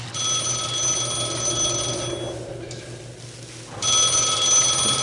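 A desk telephone rings twice, each ring about two seconds long with a short pause between, over a steady low hum.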